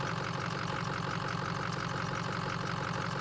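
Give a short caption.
Ford Super Duty pickup's turbo-diesel engine idling steadily under an open hood, heard close up in the engine bay.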